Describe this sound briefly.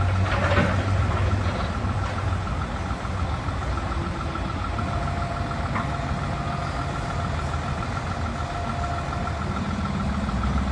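Heavy diesel engines of a dump truck and a John Deere excavator running steadily, with a fast even ticking over the hum throughout.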